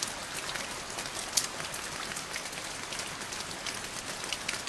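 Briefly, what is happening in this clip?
Rain falling: a steady hiss dotted with many small sharp drop ticks.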